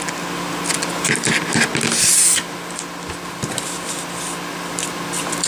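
Scissors snipping paper to trim off the excess: a few quick, sharp snips about half a second in, followed by a short rustle of paper, then a few faint clicks, with a faint steady hum underneath.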